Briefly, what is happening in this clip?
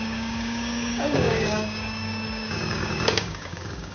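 A small electric motor runs with a steady hum.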